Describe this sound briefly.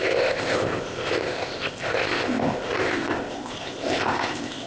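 Crunching and chewing of hard charcoal lumps, bite after bite at irregular intervals.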